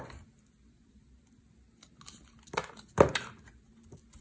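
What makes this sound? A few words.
soap cutting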